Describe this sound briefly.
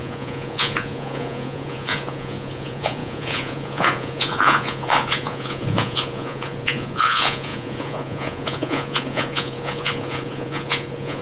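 Close-miked mouth sounds of a person eating rice and chicken curry by hand: wet chewing with irregular smacking clicks, a few of them sharper and louder, over a steady low hum.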